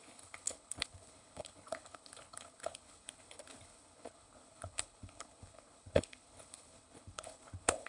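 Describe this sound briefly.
Silicone spatula stirring an egg yolk into creamed butter, sugar and cocoa in a glass bowl.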